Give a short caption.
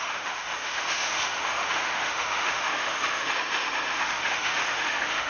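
Steam locomotive 18 201 drawing a train of coaches past.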